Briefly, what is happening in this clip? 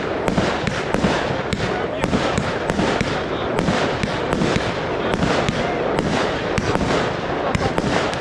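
Fireworks display.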